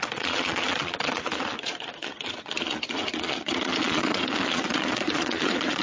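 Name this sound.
marble run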